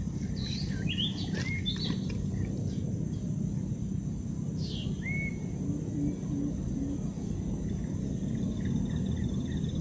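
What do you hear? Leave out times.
Wild birds calling over a riverbank, with many short high chirps and quick falling whistles, over a steady high insect drone.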